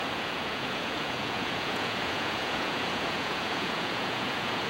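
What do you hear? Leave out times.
Steady rushing noise of distant sea surf on a stony shore, even throughout with no separate events.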